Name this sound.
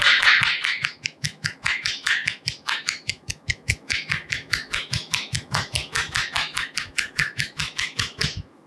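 massage tapping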